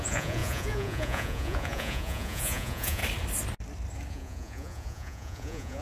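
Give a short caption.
Indistinct, distant voices over a steady low wind rumble on the microphone.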